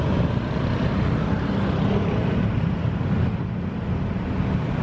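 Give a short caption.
Road traffic noise: a steady hum of cars and motorbikes running along a city street.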